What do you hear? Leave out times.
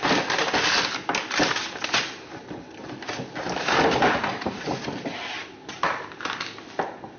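Brown paper pharmacy bag and the plastic-wrapped items and foil pouch inside it crinkling and rustling loudly as they are pulled out, in a dense, irregular run of crackles.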